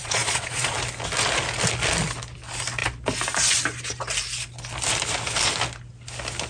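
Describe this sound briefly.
Paper scraps rustling and crinkling in irregular bursts as they are stuffed into a bag.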